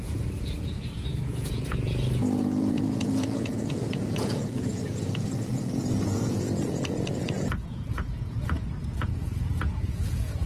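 A large knife chopping peeled fruit on a wooden chopping block, a series of sharp knocks, about two a second near the end. A motorbike engine runs past from about two seconds in until nearly seven and a half seconds in, loudest near its start.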